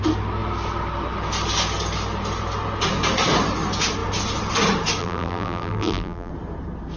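Roasting tray of beef being put into a built-in electric oven: a few sharp knocks and clunks of metal and the oven door, the loudest about three and a half seconds in. Under them a steady low hum stops suddenly at the last knock, about six seconds in.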